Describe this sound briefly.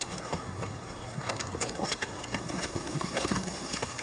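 Irregular metal clinks and knocks from a motorcycle rear wheel being handled and fitted into a bare chopper frame.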